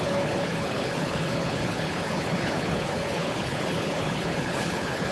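Steady, loud running noise of factory machinery filling a large hall, with a low hum, and a short hiss at the start and again about four and a half seconds in.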